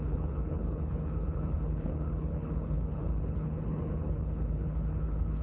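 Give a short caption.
Bell 47G2 helicopter in flight, its 260 hp Lycoming six-cylinder piston engine and main rotor making a steady drone with a low rumble, heard from the open cockpit.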